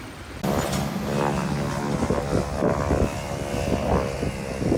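Propeller airplane engine droning steadily overhead, starting abruptly about half a second in, with a few short thumps over it.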